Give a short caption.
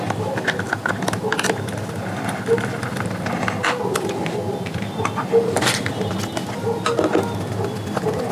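Hand screwdriver driving small screws into the plastic frame of a JBL Pulse Bluetooth speaker: scattered small clicks and taps of the tool and plastic parts being handled, with a few sharper clicks.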